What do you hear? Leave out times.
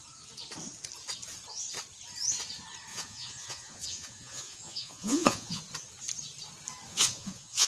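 Close-up eating sounds: wet chewing, lip-smacks and mouth clicks as fresh leafy vegetables are wrapped and eaten. Short, high bird chirps sound intermittently in the background.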